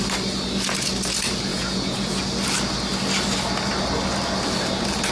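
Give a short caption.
Pages of a small book being flipped and fanned by hand: soft paper flicks and rustles, a couple of dozen short ticks scattered irregularly, over a faint steady hum.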